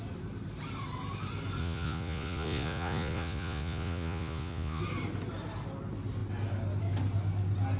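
RC rock crawler's brushless electric motor whining, its pitch rising and falling with the throttle as it crawls over the wooden obstacles, over a steady low hum and background voices.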